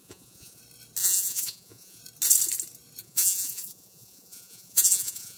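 Chana dal and urad dal tipped in small batches from a plate into hot oil in a stainless steel Instant Pot inner pot, where mustard seeds are already crackling: about five short sizzling, rattling bursts, a second or so apart.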